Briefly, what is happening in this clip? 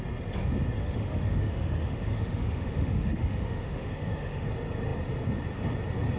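Container flat wagons of a freight train rolling past without stopping: a steady low rumble of steel wheels on rail, with a few faint clicks over the rail joints.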